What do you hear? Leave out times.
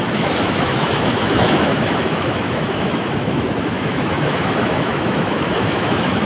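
Fast-flowing mountain river rushing over rapids: a steady, even rush of water.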